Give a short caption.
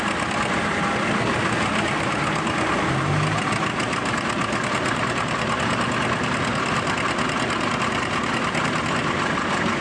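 John Deere two-cylinder tractor engines running hard on a pull track, their exhaust a rapid, even popping.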